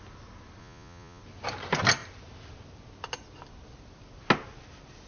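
Small metal clicks and knocks from handling and reassembling a Bing moped carburetor. There is a quick cluster of clicks about one and a half seconds in, two light ticks a little after, and a single sharp click a little past halfway.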